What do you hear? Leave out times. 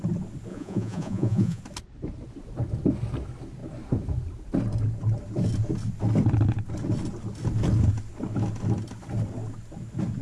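Open-air sound on a small boat at sea: wind buffeting the camera microphone and water against the hull, with a low hum that swells and fades in gusts, and scattered light knocks and handling noises.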